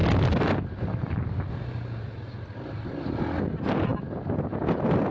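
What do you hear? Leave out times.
Wind buffeting the microphone of a phone carried on a moving motorcycle, in irregular gusts over the steady running and road noise of the bike.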